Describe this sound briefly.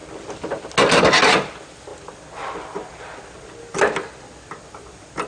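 Irregular small clicks, ticks and rattles of cables and leads being handled and pushed back into an electrical switchboard.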